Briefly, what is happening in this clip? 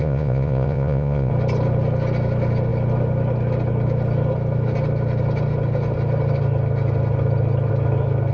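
Polaris RZR XP 1000 side-by-side's twin-cylinder engine running steadily as it drives along a gravel track.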